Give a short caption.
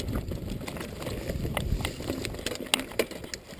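Norco Storm hardtail mountain bike riding down a rough, rocky trail: a steady low rumble from the tyres and frame, with frequent sharp clicks and knocks as the bike rattles over rocks.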